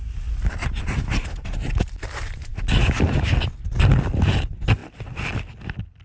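Close, irregular rustling and crinkling of a dome tent's fabric and plastic groundsheet, with knocks and rubbing from a hand handling the camera right against it; it quietens near the end.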